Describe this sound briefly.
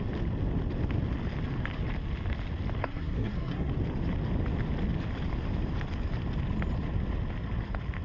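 Wind buffeting an action camera's microphone on a mountain bike riding down dirt woodland singletrack, with rattles and knocks from the bike over the rough trail.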